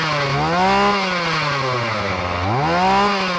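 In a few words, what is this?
brush cutter engine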